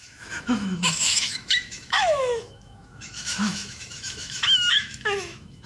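A baby girl laughing in several short, high-pitched squealing bursts, each falling in pitch, with pauses between them.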